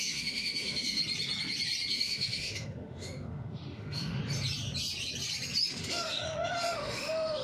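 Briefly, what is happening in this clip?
Lovebirds chirping and chattering, many high chirps overlapping almost without a break.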